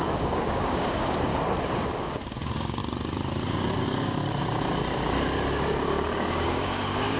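Yamaha Ténéré 700's 689 cc parallel-twin engine running under way on a dirt track, heard from the bike itself, steady apart from a brief drop in level nearly two and a half seconds in.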